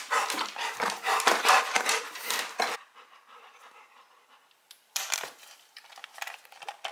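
Golden retriever panting for about three seconds. After a short pause it chews a crunchy dog treat in a run of short crackling bites.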